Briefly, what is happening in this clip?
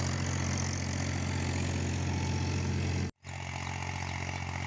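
Diesel farm tractor engine running steadily as the tractor tills dry ground with a cultivator.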